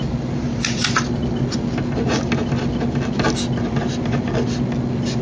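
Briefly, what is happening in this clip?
Ballpoint pen writing on paper: a run of faint, short, scratchy strokes.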